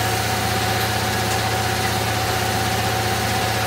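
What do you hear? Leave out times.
Small electric motor of a rotating LED display turntable, running with a steady, even hum.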